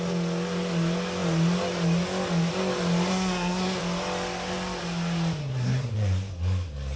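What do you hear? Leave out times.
Off-road 4x4's engine running at high revs, pulling up a muddy hill climb.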